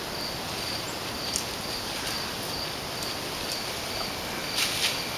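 Outdoor ambience of insects chirping in a steady high repeating pulse, with a short burst of noise about four and a half seconds in.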